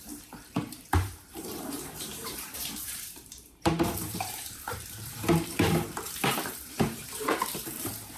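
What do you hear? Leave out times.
Tap water running while a bottle is washed in a sink.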